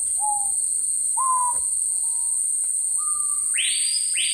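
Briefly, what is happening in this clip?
Amazon rainforest sounds.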